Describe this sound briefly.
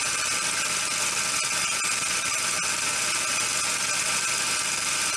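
A steady, high-pitched hiss with a constant whine through it, unchanging apart from a few momentary dropouts.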